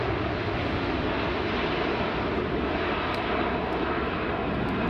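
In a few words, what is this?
jet engine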